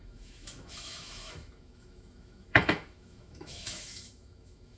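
Kitchen sink tap run twice briefly, a short hiss of water each time, with one sharp knock between them, the loudest sound.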